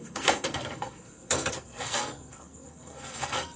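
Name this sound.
frying pan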